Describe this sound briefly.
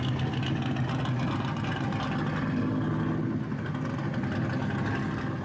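1966 Ford Mustang Shelby GT350's V8 idling steadily through its exhaust.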